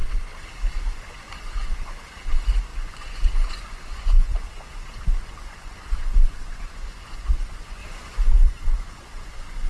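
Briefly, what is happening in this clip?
Running river water.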